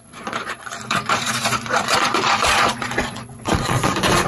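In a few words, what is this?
plastic packaging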